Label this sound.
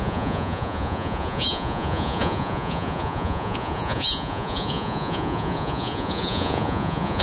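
songbird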